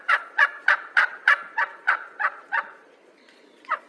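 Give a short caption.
Wild turkey calling and gobbling.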